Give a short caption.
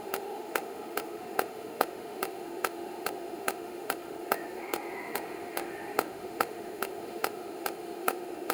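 Tenya TIG250PC cold TIG welder spot-welding in fast pulse mode.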